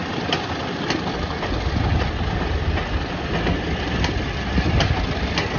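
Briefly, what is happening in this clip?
Diesel-hauled train running on the line: a heavy low engine rumble under repeated sharp clicks of the wheels over rail joints.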